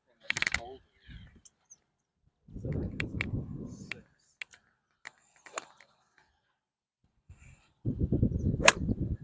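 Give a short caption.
Wind buffeting the microphone in gusts, with several sharp clicks of an iron club striking golf balls.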